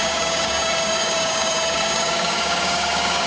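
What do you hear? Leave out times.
Electric drill boring a pilot hole into a seized screw on an alternator, ready for a stud extractor.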